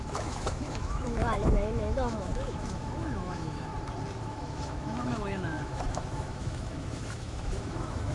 San Jacinto de Buena Fe, Ecuador - At the river, recording.
Ambiance recording from the set: Verano en la Ciudad del Rio.